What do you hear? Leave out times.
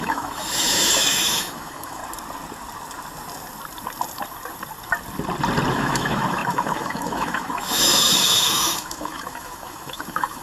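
Scuba diver breathing through a regulator underwater.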